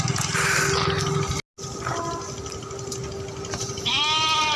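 A single bleat from a grazing flock of sheep and goats near the end, one wavering call a little under a second long. A low steady engine hum runs in the first second and a half.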